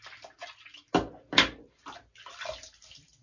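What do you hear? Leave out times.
Water splashing in a bathroom sink as a safety razor is rinsed.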